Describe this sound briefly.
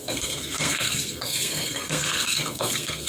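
A metal ladle stirring rice and bean broth in a stainless steel saucepan, clinking and scraping irregularly against the pot's sides and bottom, with a few short pauses.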